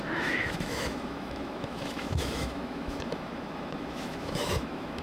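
Cross-stitch needle and thread being worked through stiff fabric held in an embroidery hoop: faint scraping rubs, with a soft knock about two and a half seconds in and a short rasp near the end.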